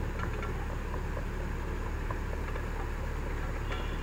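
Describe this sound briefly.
JCB 30 Plus mini excavator's diesel engine running steadily as it digs.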